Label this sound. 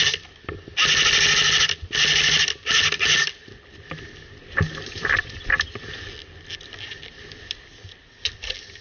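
airsoft rifle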